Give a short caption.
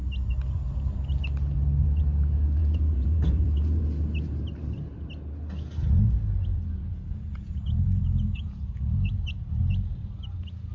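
Young domestic chicks peeping: many short, high, falling cheeps scattered throughout.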